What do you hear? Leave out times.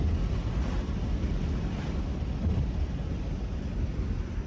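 Steady road and tyre noise of a car driving at highway speed, heard inside the cabin as a low rumble.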